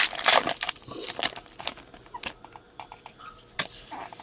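Foil trading-card pack wrapper torn open with two quick rips in the first second. The cards inside are then handled and flipped through, giving small crinkles and card taps.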